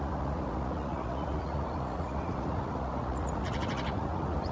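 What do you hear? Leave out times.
Steady low outdoor background rumble.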